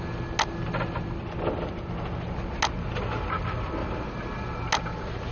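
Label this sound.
mouse click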